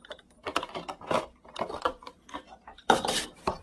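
Thin clear plastic bottle, cut open with holes in its sides, crackling and clicking as it is handled with a gloved hand: a run of irregular light clicks, with the loudest clatter about three seconds in as it is set down on a wooden table.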